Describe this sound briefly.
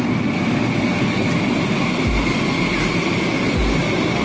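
CRH high-speed electric train pulling into the platform and rolling past at low speed.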